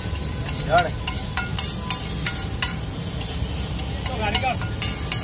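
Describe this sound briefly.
Egg mixture sizzling on a large flat steel griddle while a steel spatula scrapes and clicks against the metal.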